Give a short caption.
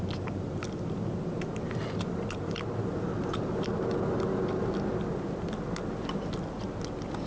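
A badger crunching and chewing peanuts from a trough, in quick, irregular crackling bites over a steady low hum.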